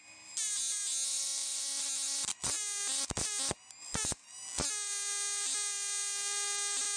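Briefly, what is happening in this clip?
Electrical buzz of a spark discharge from a handheld high-voltage rod, its violet tip arcing to a carved stone obelisk model. A faint hum first.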